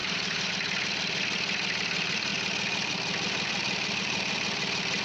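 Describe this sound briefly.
Perkins three-cylinder diesel engine idling steadily while it warms up.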